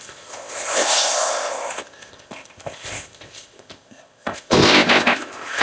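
Kitchen handling noises. There is a short scraping rush about half a second in, then a loud bang with clatter about four and a half seconds in, and another knock a second after it.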